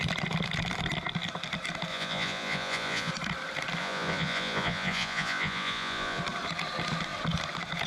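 Indoor water park din: a steady roar of rushing water with many short, sharp splashes and knocks.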